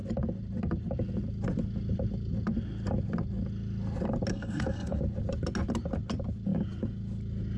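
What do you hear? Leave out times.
Clicks, knocks and rustling of hands and a plastic supply fitting being threaded onto the underside of an RV bathroom sink, over a steady low hum.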